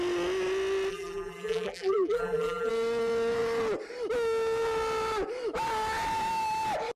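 A man's voice holding four long, drawn-out yells, each at a steady pitch after a short scoop, the last one pitched higher. The sound cuts off suddenly near the end.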